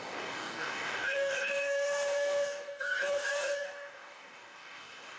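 Steam locomotive whistle blown in two blasts, a longer one and then a shorter one with a brief break between. Steam hiss comes before the first blast.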